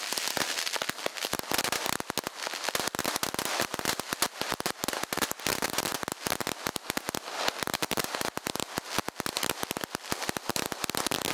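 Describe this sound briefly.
A string of firecrackers going off.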